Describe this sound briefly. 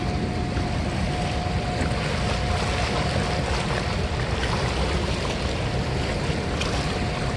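Steady rush of fast, turbulent river water churning against the rocky bank below a dam outflow, with wind on the microphone.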